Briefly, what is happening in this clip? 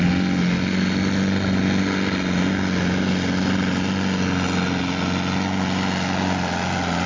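Diesel engine of a sport-class pulling tractor running flat out under heavy load as it drags the weighted sled, a loud steady drone with no let-up.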